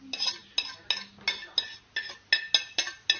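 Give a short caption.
Wire whisk tapping and scraping on a ceramic plate, pushing spices off into a bowl of flour.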